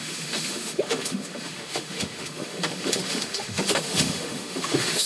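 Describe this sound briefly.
A small fishing boat on open water: an uneven wash of water against the hull and wind on the microphone, with a few scattered knocks and clicks.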